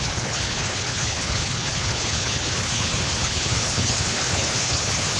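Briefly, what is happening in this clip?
Steady, even rushing hiss with a fluttering low rumble underneath.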